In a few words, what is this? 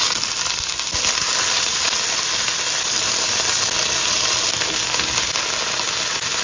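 frying pan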